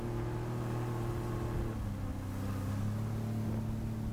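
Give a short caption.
Jet ski engine running under way, with water rushing and wind on the microphone. Its pitch drops and rises several times as the throttle is eased and opened again.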